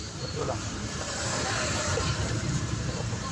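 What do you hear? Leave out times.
Wrench work on clutch pressure-plate bolts.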